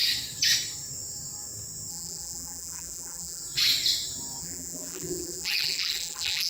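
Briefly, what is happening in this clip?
Small birds calling with short, sharp, falling chirps, many coming in quick runs, over a steady high-pitched insect drone.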